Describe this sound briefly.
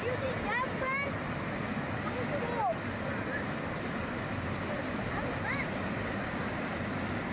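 Elbow River rapids: fast white water running over rock, a steady, unbroken rush.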